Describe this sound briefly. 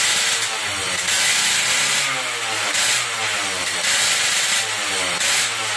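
Two-stroke Yamaha F1ZR motorcycle engine through an aftermarket racing exhaust, its throttle blipped over and over.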